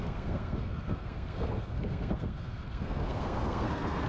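Wind rumbling over a handlebar-mounted action camera's microphone on a moving road bike, with road noise from the tyres. About three seconds in, a steadier, higher hiss comes in.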